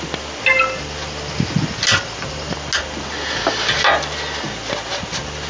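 Metal-on-metal clinks and clanks as a steel tool and the hydraulic cylinder's end are worked into the loader arm's mount to line up the pin hole: about five sharp knocks, the loudest about 1.5 and 3.5 seconds in, one near the start ringing briefly.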